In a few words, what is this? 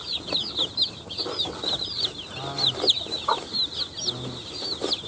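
chicken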